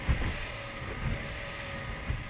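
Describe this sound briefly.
Underwater bubbling and gurgling from scuba exhaust bubbles, in choppy surges.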